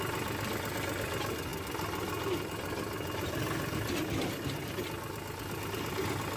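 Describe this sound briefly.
A tractor's diesel engine running steadily while the tractor is driven, heard close from the driver's seat.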